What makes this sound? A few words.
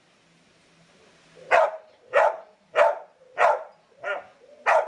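dog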